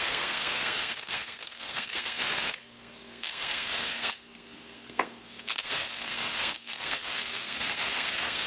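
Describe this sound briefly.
High-voltage electric arc sparking into pancake syrup in a metal bottle cap.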